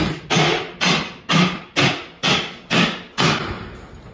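A hammer striking metal: eight evenly spaced blows, about two a second, each ringing briefly before the next.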